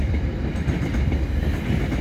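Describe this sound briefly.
A freight train passing close by on a slow shunt move.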